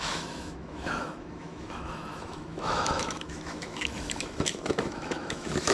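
A man's heavy breaths, a few short puffs, followed by rustling and sharp plastic clicks near the end as a plastic water bottle is pulled out of a handlebar bag.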